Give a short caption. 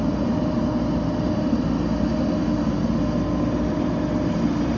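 JCB backhoe loader's diesel engine running at a steady speed while the backhoe arm digs, with an even, unchanging drone.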